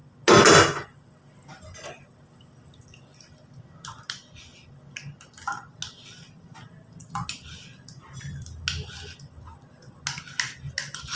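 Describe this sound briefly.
Scattered clinks and knocks of stainless steel kitchenware being handled: a saucepan, bowl and cup knocking together with a plastic strainer.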